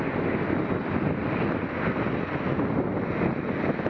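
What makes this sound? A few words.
helicopter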